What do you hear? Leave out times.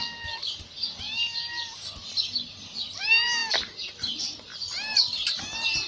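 A domestic cat meowing over and over in short arching calls.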